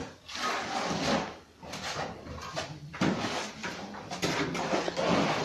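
Shovels scraping and scooping mortar in metal wheelbarrows: a run of irregular scrapes, roughly one a second.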